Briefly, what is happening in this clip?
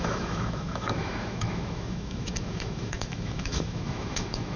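Light metallic clicks and clinks of small screws and a T-handle Allen wrench being handled on a bench.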